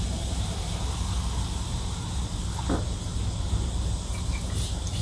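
Shellac poured in a thin stream from a cut-open spray can into a glass jar, a faint trickle over a steady low hum, with one light click about halfway through.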